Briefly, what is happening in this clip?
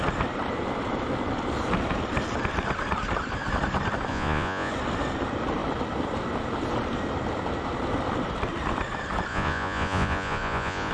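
RC car driving along a rough asphalt path, heard from on board: a steady motor and drivetrain whine that dips and rises with speed over a constant rumble and crackle of tyres on the coarse surface.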